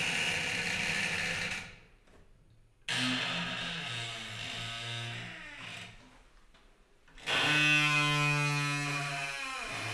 Inside Castelo de Vide Sinagog museum, creeking doors of a sculpture. Recorded with a AT4025 into a SD mixpre6.